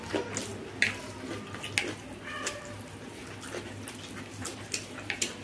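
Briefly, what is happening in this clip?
Wet chewing and lip-smacking, with the sticky squelch of hands mixing and scooping rice and egg omelette curry: many short irregular clicks and smacks over a steady low hum.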